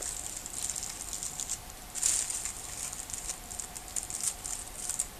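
Plastic piping bag of cream crinkling faintly as it is handled, in short rustles with one louder rustle about one and a half seconds in.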